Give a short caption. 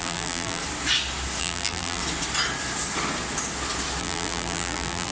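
Automatic paper-bag milk powder packing machine running: steady machine noise with sharp clacks from its pneumatic grippers and clamps and hisses of compressed air.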